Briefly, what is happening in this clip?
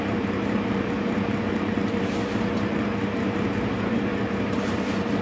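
Steady hum and whir of a running electric motor, even in level.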